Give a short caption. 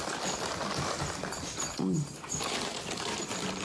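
Close-up eating noises of two people eating chicken noodle soup: slurping and chewing with many small wet clicks, and a couple of short hums.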